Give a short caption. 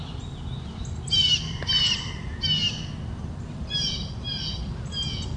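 Birds chirping in many short, high, repeated calls, often in quick runs of three or four, over a faint steady low hum.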